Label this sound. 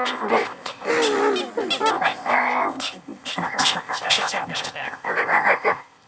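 character voice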